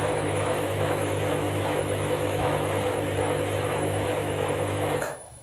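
Candy front-loading washing machine's motor humming steadily as it turns a drum of bedding in the wash, then stopping abruptly with a click about five seconds in as the drum pauses.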